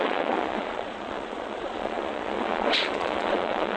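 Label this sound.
ocean waves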